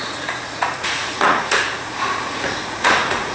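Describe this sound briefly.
Kitchen clatter of bakery work: scattered sharp knocks and clinks, some briefly ringing like metal pans and utensils, over a steady low hum.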